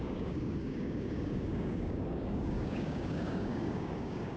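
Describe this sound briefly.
Ocean surf breaking and washing up a sandy beach in a steady wash that swells and eases, with wind noise on the microphone.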